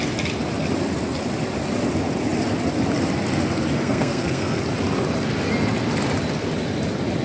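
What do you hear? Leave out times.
Ambient noise of a large, busy metro station concourse.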